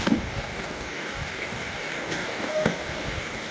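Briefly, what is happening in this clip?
Cardboard shipping box being handled and pulled open by hand: a few scattered sharp crackles and taps of cardboard.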